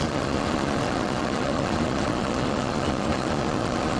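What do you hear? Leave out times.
Truck engine running steadily under road and wind noise, heard from the open, canopied back of the moving truck.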